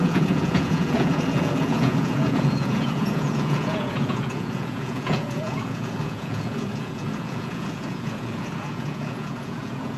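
Miniature railway shunter's engine running with a steady low hum, gradually fading away.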